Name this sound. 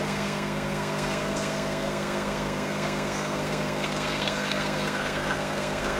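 espresso machine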